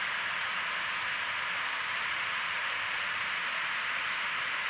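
Steady television static: an even hiss, strongest in the upper-middle range, with no change in level.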